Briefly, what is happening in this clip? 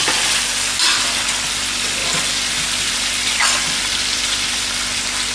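Cubed potatoes frying in oil and masala in a stainless steel pot: a steady sizzle.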